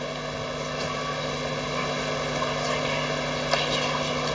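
Steady electrical hum with a few fixed pitches, with a couple of faint knocks.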